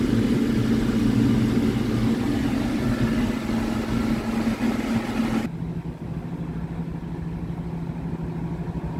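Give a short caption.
Bomag BW213 D-5 single-drum roller's diesel engine idling steadily.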